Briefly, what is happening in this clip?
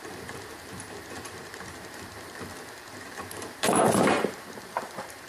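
Ratchet wrench with a 14 mm socket loosening a windshield wiper arm nut: scattered light ratchet clicks.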